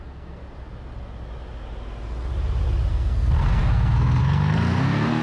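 Brabus-tuned Mercedes-Benz G500 4x4² with its 4.0-litre twin-turbo V8, running low at first, then accelerating past close by. The engine note grows louder about two seconds in and rises steadily in pitch over the last two seconds.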